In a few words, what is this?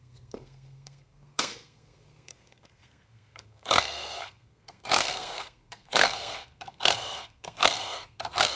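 power drill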